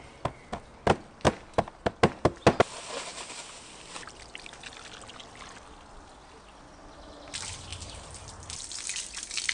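Hands slapping and pressing coarse salt into a metal baking tray: a quick run of sharp, crunchy pats through the first three seconds. After that a steady trickling hiss that grows louder near the end.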